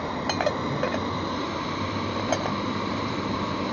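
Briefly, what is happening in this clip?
Soto WindMaster canister gas stove burning at full flame under a covered pot: a steady hissing roar.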